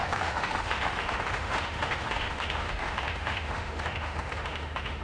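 Ringside crowd applauding, the clapping slowly dying away.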